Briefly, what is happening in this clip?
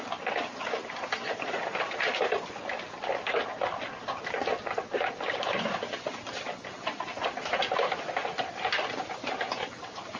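Several collies eating from plastic bowls on paving: many small, irregular clicks and crunches of chewing and bowl contact, with no steady rhythm.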